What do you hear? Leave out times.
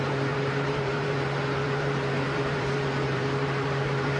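CNC wood mortising machine running: a steady motor hum over the noisy scrape of its cutter in the wood. The hum breaks off briefly a few times.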